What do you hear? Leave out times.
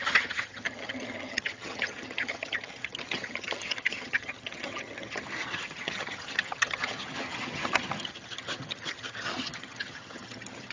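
Several American Staffordshire Terrier puppies eating dry kibble together from a glass plate: a steady, irregular run of small crunches and clicks.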